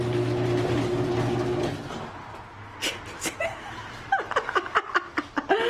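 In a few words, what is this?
garage door opener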